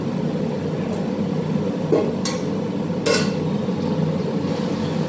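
A stainless steel cooking pot clanking twice against metal, a little over a second apart, the first with a short ring, over a steady low hum.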